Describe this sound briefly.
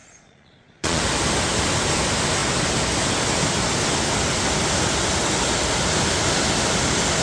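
Fast whitewater river rushing over boulders.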